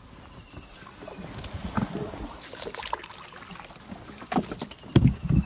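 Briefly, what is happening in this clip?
Light knocks and rustling from a small wooden boat and the water hyacinth leaves beside it as a man shifts about and reaches into the plants.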